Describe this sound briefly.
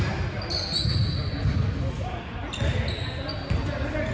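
A basketball being dribbled on a hardwood gym floor, with repeated thumps, short high sneaker squeaks and indistinct players' shouts echoing in a large hall.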